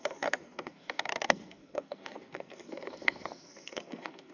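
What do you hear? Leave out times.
Irregular clicks, knocks and scraping of gutter sections being handled and pushed together as they are fitted into place.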